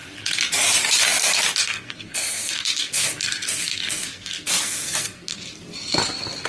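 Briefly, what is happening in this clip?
Aerosol spray paint cans hissing in a series of short and longer bursts as paint is sprayed onto a board.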